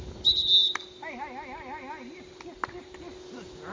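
A short, sharp blast on a dog-training whistle about half a second in, recalling a Boykin spaniel puppy to bring in its retrieve. It is followed by a man's wavering, warbling call to the puppy, lasting about a second.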